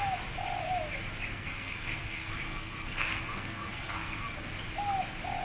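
Spotted dove (tekukur) cooing: two phrases about five seconds apart, each a short note followed by a longer note that falls away. Faint high chirps from smaller birds in between.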